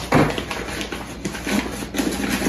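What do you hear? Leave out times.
Thick, heavy packing paper rustling and crinkling as a paper-wrapped glass is handled and unwrapped.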